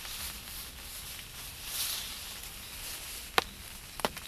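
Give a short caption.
Clothing rustling as a camouflage jacket is pulled off by a seated person.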